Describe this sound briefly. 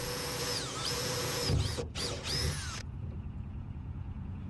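Cordless drill drilling holes into the steel hull side of a narrowboat to fit a diesel heater air inlet, in several bursts, the motor speeding up and slowing between them.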